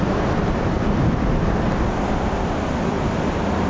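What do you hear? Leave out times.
A passing ship's low, steady engine drone, mixed with the wash of water and wind buffeting the microphone.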